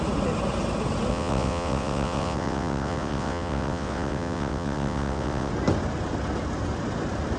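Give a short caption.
Steady vehicle and road noise, with faint voices and a few sharp knocks.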